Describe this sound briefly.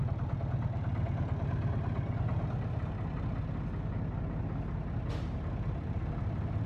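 Rough-terrain forklift's engine running steadily while it carries a pickup bed.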